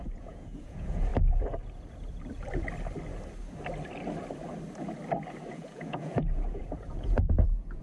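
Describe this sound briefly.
Kayak paddling in calm water: paddle blades dipping and splashing, water dripping and sloshing, with a few sharper clicks along the way. A low rumble comes and goes underneath.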